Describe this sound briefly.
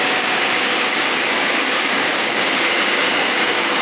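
FEPASA diesel locomotive D2363 approaching and passing under power.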